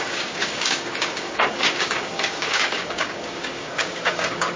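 Scattered light clicks and rustling, irregular and several a second, the sharpest about a third and halfway through, over a faint steady hum.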